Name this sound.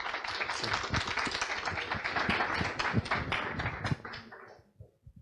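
applause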